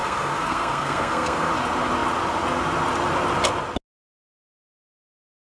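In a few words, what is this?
vehicle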